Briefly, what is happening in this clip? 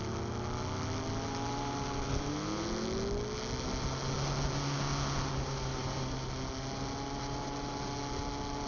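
Motorcycle engine running under way, its note climbing and falling repeatedly with throttle and gear changes, over steady wind rush.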